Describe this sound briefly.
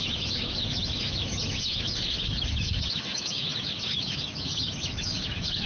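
Steady chirping of forest birds.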